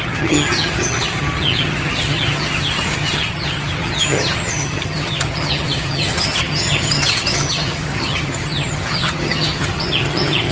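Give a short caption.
Birds chirping in a rapid, continuous chatter.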